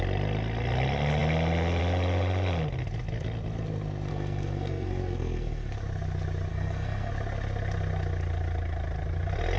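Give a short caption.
Exhaust of a 2018 Audi S4's turbocharged V6, fitted with aftermarket front pipes and recorded right at the tailpipes.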